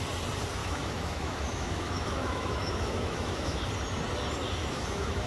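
Steady rushing background noise with a low rumble, as in a large glass-roofed aviary, with a few faint, high bird chirps over it.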